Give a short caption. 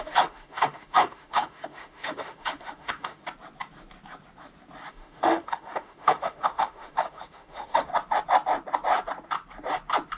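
Wooden scratch stylus scraping the black coating off a scratch-art page in quick short back-and-forth strokes.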